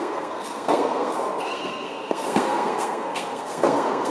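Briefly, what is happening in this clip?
Tennis rally on an indoor court.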